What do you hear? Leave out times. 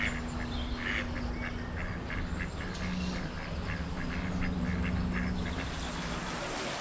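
Waterbirds call in short, repeated calls over a low, steady rumble and hum.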